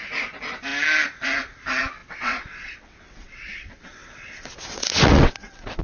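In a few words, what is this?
duck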